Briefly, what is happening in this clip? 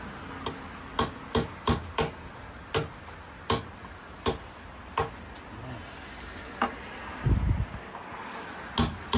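Hammer tapping home a nail that didn't go all the way in.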